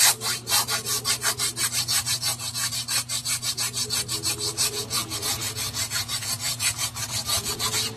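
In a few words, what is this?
file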